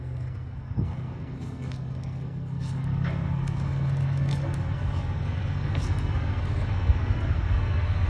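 An engine running steadily with a low hum that grows gradually louder, with a few faint clicks and taps.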